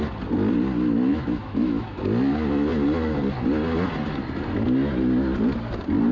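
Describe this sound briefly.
Dirt bike engine under load on a rocky climb, revving up and down with constant throttle changes.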